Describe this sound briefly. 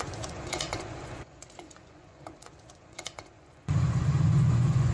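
A plastic spatula clicks and scrapes in a stainless steel pot of simmering stew.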